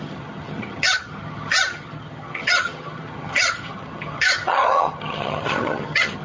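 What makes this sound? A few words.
puppy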